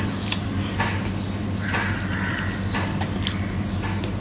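Close-miked eating sounds: a man chewing rice with wet mouth clicks and smacks, and his fingers working rice on a steel plate, over a steady low electrical hum.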